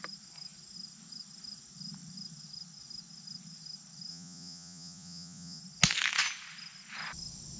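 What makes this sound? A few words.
rifle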